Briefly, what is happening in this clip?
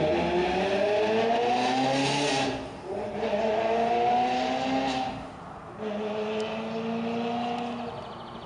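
Ferrari engine accelerating hard through the gears.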